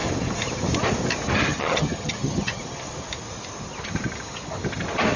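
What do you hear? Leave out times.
Double Fairlie steam locomotive Merddin Emrys hissing steam from its open cylinder drain cocks as it moves, with irregular knocks and louder bursts.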